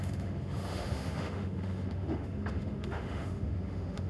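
Steady low hum from the fishing boat's motor, with short scuffing noises about a second in and again around three seconds in.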